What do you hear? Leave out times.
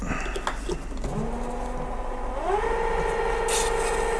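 Small metal lathe running.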